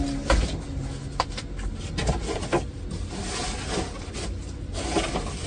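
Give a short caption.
Soft rustling, light scrapes and a few scattered taps of a plastic-film-covered diamond painting canvas being handled and cleared off a wooden table.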